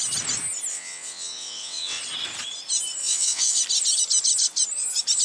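Paradise flycatcher nestlings begging at the nest: many rapid, high, thin chirps, with a few clearer repeated notes in the middle, as a parent brings food.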